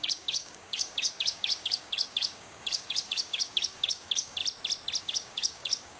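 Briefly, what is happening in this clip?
Bar-winged prinia (ciblek) calling.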